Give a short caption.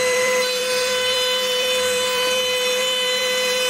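A few small clicks and knocks.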